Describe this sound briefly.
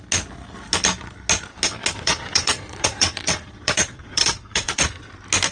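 Two 3D-printed plastic Beyblade spinning tops clashing again and again in a plastic stadium.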